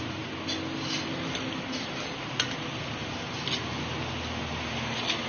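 Metal spoon scraping and pushing grated cassava off a wire-mesh strainer into a steel mixing bowl, with a few sharp metal clicks and taps, over a steady low hum.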